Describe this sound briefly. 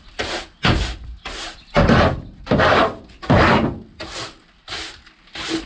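Irregular knocks and clatter of hands-on work on a van's interior panels.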